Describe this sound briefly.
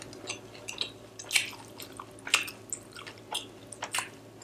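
Close-up eating sounds of a person chewing a mouthful of chicken biryani.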